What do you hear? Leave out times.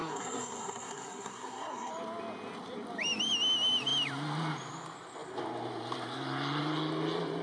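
Off-road rally car engines running hard on a gravel stage, their pitch climbing and dropping as the cars accelerate and change gear. Spectators' voices are mixed in.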